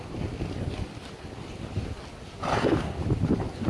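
Hoofbeats of a saddled horse moving through deep arena sand: soft, dull thuds, with a short louder rushing sound a little under three seconds in.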